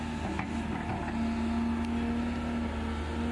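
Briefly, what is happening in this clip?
Caterpillar 320 excavator's diesel engine running steadily under load as it swings and dumps buckets of soil into a dump truck, with a few faint knocks.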